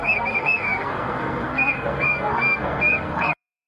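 Outdoor crowd noise with a rapid run of short, high-pitched chirps, about four or five a second, which pause briefly and return at about two a second. The sound cuts off abruptly near the end.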